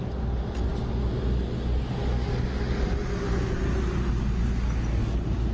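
Steady low rumble of wind buffeting the microphone, with a couple of faint clicks near the start.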